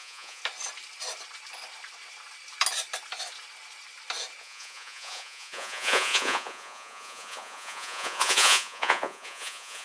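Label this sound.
knife chopping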